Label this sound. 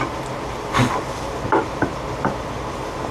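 wood lathe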